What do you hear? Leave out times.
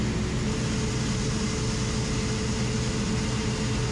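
New Holland CX5090 combine harvester running steadily at harvest load, a loud continuous engine and machinery drone.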